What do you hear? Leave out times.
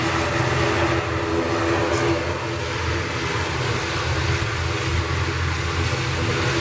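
ATR 72-600 turboprop's twin Pratt & Whitney PW127 engines and propellers running at taxi power.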